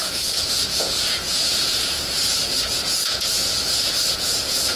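Whiteboard eraser rubbing across a whiteboard in repeated wiping strokes, with one sharp knock about three seconds in.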